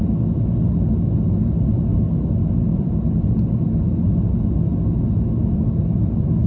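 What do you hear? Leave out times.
Steady cabin noise inside a Boeing 737-800 in flight: a dense, even low rumble of airflow and the CFM56 jet engines with a constant hum.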